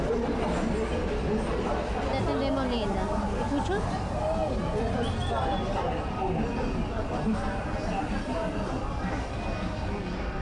This mall is located next to the Parque de la Reserva de Lima, which has a history Reserve in honor of the reserve troops that participated during the War of the Pacific in the defense of the city of Lima. At the present time, the circuitomagico de las aguas, an icon of the city of Lima and symbol of the recovery of Lima's public spaces, operates. The integration mall also borders the national stadium of Peru, and with a church, a mall that is full of culinary mixtures for the delight of its public.